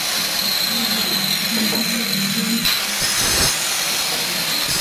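Small handheld electric circular saw running with a steady whine while it cuts through a wooden beam.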